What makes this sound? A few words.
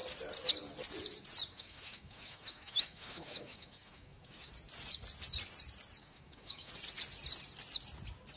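white-eye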